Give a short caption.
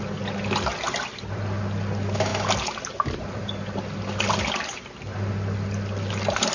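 Giantex EP23113GB top-loading washing machine on its rinse: water running steadily into the tub.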